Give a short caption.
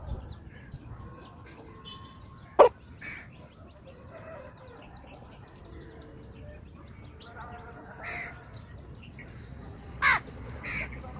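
A chicken pecking rice grains off bare dirt, its beak giving short, sharp taps, amid soft clucking and the harsh calls of other birds now and then.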